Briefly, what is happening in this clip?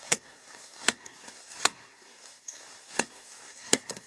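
Cold Steel Norse Hawk tomahawk chopping into a dry dead log.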